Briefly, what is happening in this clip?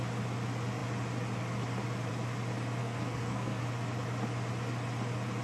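A fan running: a steady whirring hum over a low, even drone, with a couple of faint clicks.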